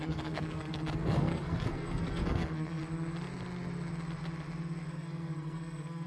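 Steady motor and propeller hum of the small radio-controlled aircraft carrying the camera, heard from on board. A burst of rushing noise comes between about one and three seconds in, and the hum shifts in pitch shortly after.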